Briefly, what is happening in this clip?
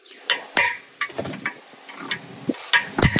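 Hand tools and small metal parts clicking and tapping against each other at irregular intervals, with sharp ticks that sometimes ring briefly.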